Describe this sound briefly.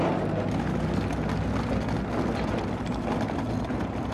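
Several wheeled suitcases rattling steadily as they are pulled over cobblestone paving, with a low steady hum beneath.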